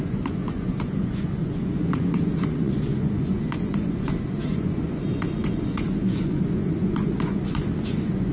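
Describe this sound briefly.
Boxing gloves smacking into punch mitts.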